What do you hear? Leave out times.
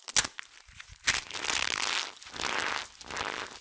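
Hands crushing and crumbling dried black soap pieces coated in starch.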